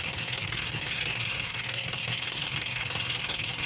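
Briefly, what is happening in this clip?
Outrigger pump boat's engine running steadily, heard on board, with an even hiss over it.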